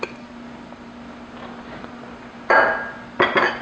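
A glass mixing bowl set down on a granite countertop: one sharp clink with a brief ring near the end, then a few lighter knocks.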